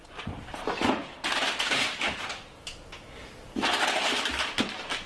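Cardboard box and plastic parts packaging being handled and rummaged through, rustling in two bursts: one about one and a half seconds in, another near the four-second mark.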